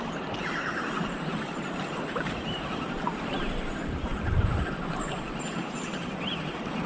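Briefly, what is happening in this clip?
River water flowing steadily, a faint even rushing, with a few faint high chirps and small clicks over it.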